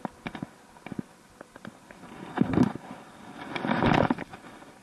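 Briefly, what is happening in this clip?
A spinning rod and reel handled and cast, with a scatter of light clicks.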